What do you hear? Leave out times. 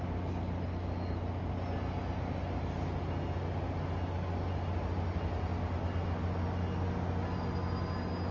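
A GO Transit diesel locomotive's engine hums steadily and low as the train passes close by.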